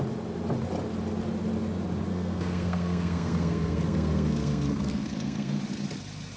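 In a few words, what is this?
car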